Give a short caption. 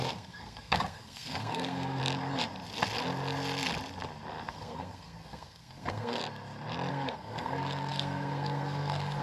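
Jet ski engine running under way, its pitch rising and falling over and over as the throttle and load change across the waves, with wind and spray noise. Several sharp slaps cut through it.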